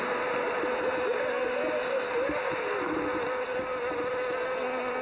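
Western honey bee buzzing in flight, a steady hum whose pitch wavers slightly.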